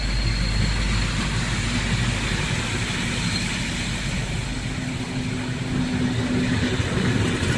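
Passenger coaches rolling past along a platform: a steady rumble of wheels on the rails, with a low steady tone joining about five seconds in.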